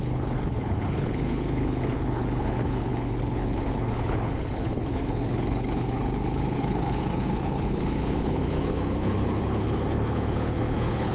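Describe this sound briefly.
Quad bike engine running while riding over sand, its pitch rising and falling with the throttle.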